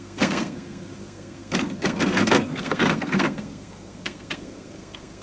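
Electric typewriter keys striking: a short clatter, then a dense run of rapid strikes lasting nearly two seconds, then a few single key clicks. A steady low hum runs underneath.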